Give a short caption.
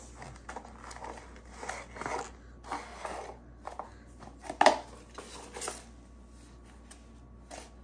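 Scattered rustling, scraping and tapping as a baby handles a small object on a tile floor.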